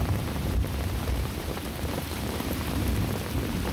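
Steady rain falling, with an irregular low rumble underneath.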